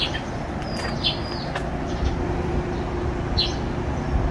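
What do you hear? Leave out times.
A small bird chirping.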